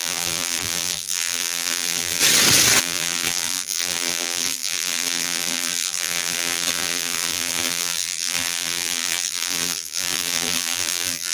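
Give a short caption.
Clear plastic bag crinkling and rustling as hands press and rub it, in long stretches with brief pauses.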